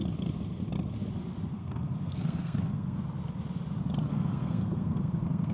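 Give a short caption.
A Harley-Davidson Heritage Softail's V-twin idling at a standstill, while other motorcycles ride past and swell the sound several times.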